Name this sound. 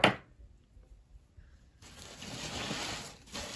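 packing paper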